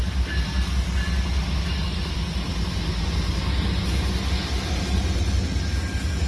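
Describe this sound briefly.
Amtrak Coast Starlight pulling into a station.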